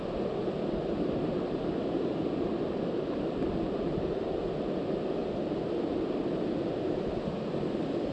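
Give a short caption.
Steady wind buffeting the microphone: an even, low rush with no distinct events.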